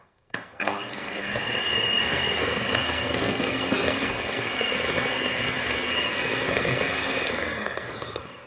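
Electric hand mixer starting after a couple of clicks about a second in, its motor whining steadily as the steel beaters work butter and egg yolk in a glass bowl. Near the end it is switched off and the whine falls in pitch as the motor winds down.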